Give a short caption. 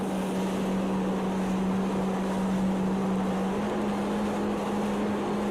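Jet ski engine running under way at a steady throttle, with a constant drone that shifts slightly in pitch now and then, over the rush of water under the hull.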